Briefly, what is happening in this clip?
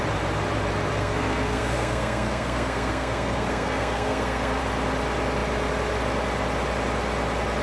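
Side-loader container truck's diesel engine running at raised revs to power the trailer's hydraulic crane arms while they lift a shipping container.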